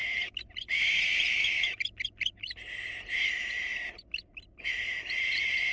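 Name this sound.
barn owl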